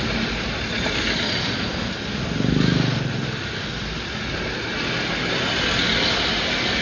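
Motor scooter riding in town traffic: steady engine and road noise mixed with wind on the microphone. A louder low rumble swells and fades about two and a half seconds in.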